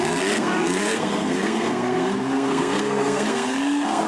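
Several demolition derby truck engines revving hard at once, their pitch climbing in repeated rising sweeps over a loud rumble.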